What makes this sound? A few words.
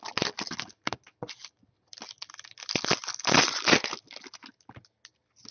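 card pack wrapper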